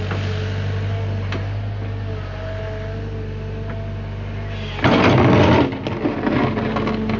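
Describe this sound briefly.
Hyundai HX85A excavator's diesel engine running steadily with a hydraulic whine and a few light knocks.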